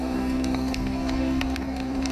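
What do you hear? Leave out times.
Triumph Tiger 800 XC's three-cylinder engine running as the motorcycle rides, its pitch falling and rising as it slows and picks up speed.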